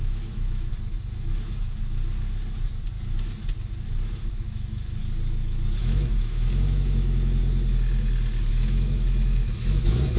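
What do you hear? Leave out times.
Turbocharged Honda K24/K20 four-cylinder in a 2002 Acura RSX idling cold through a 3.5-inch straight-pipe exhaust. The idle wavers up and down.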